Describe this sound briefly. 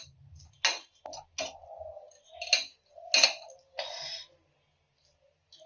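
Steel spoon scraping and clinking against a stainless steel mesh strainer and the steel pot beneath it, pressing boiled brahmi leaves to squeeze out their liquid.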